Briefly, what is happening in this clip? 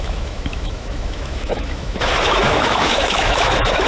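Water splashing and gurgling.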